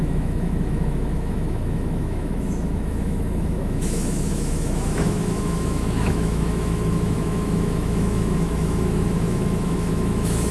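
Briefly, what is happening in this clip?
Mercedes-Benz OM 457 LA straight-six diesel of an articulated city bus running under power.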